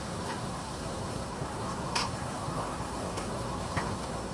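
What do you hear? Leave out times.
Metal tongs clicking and scraping against a grill grate as portobello mushroom caps are turned, a dozen or so sharp clicks spread irregularly through. Under them runs a steady sizzling hiss from the grill.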